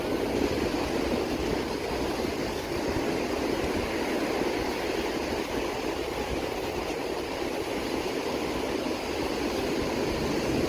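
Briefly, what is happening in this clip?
Ocean surf breaking and washing up a sandy beach: a steady rushing noise with an uneven low rumble underneath.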